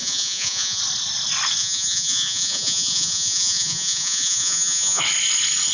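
Steady chorus of insects, a dense high-pitched buzzing that doesn't let up, with two brief faint clicks about one and a half seconds in and again about five seconds in.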